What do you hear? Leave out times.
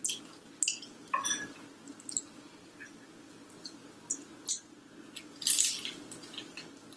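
A person biting into and chewing a deep-fried egg roll, with scattered short crackles and wet mouth clicks over a faint steady hum.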